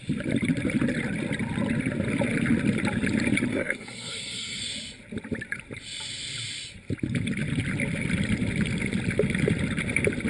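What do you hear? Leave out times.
Scuba diver's breathing heard underwater.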